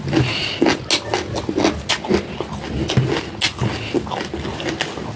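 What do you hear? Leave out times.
Close-miked mouth sounds of a man eating rice and fish curry by hand: chewing, biting and lip smacks, with many short wet clicks throughout.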